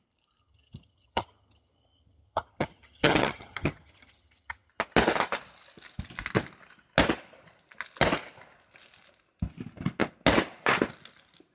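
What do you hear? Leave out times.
Fireworks going off.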